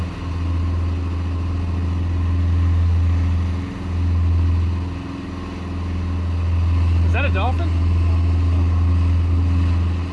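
Boat engine droning steadily while trolling, deep and even, with wake and wind noise that swell and ease every few seconds. About seven seconds in, a short voice-like call bends in pitch.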